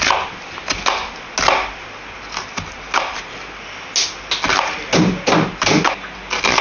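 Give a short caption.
Chef's knife slicing a large onion into strips and striking a plastic cutting board: a series of sharp, irregular knocks, one per cut, with a few short pauses.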